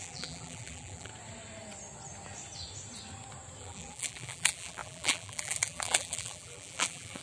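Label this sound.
blade cutting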